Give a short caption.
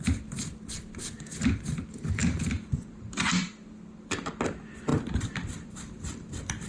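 Irregular clicks, taps and light clatter of small hardware being worked on a carbon-fibre RC helicopter frame: a bolt with its finishing washer and plastic lock nut being fitted through the landing-gear strut with a hex driver.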